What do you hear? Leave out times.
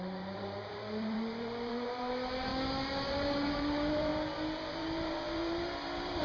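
Stage 1 tuned Nissan GT-R R35's twin-turbo 3.8-litre V6 with aftermarket downpipes, midpipe and HKS exhaust, on a chassis dynamometer.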